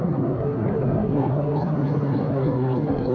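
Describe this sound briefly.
Steady hum and rush of a 7-inch FPV quadcopter's motors and eight-blade propellers in flight, with wind noise.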